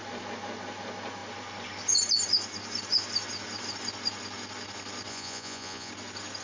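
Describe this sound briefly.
Milling machine running steadily while a 1/2 inch reamer is fed through the engine's main bearing blocks.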